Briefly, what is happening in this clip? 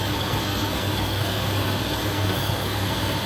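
Chicken wings simmering in sauce in a steel wok over a steady fan-like hum and hiss.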